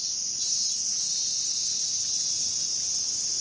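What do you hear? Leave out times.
Cicadas buzzing in a dense, steady chorus that never breaks.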